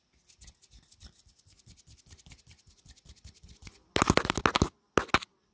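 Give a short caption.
Fingers and palm scratching and rubbing on sheetrock (painted gypsum drywall).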